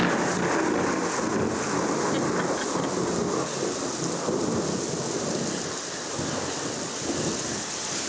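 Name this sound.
thunder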